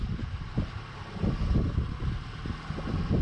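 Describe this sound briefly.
Wind buffeting the microphone in irregular gusts, over the steady running noise of a glass-bottom motorboat.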